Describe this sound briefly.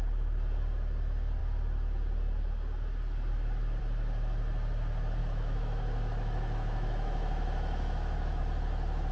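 The diesel engines of a stopped JR East Kiya E195 rail-transport train idling.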